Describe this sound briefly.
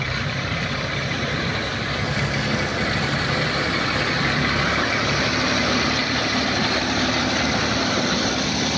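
Tractor's diesel engine running steadily while it powers a rear-mounted rope winch hauling in a beach-seine net, with a steady hiss over it.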